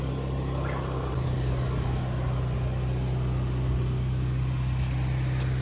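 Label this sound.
engine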